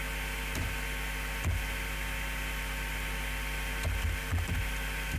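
Computer keyboard keys pressed as dull knocks, two spaced ones and then a quick run of them near the end, over a loud steady electrical mains hum.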